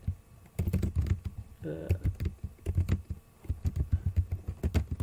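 Typing on a computer keyboard: a quick, uneven run of key clicks, as code is entered.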